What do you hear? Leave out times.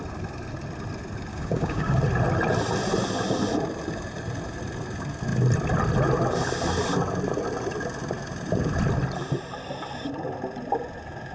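Scuba diver breathing through a regulator underwater: short hissing inhalations alternate with louder bubbling, rumbling exhalations, several breaths in a row, over a faint steady tone.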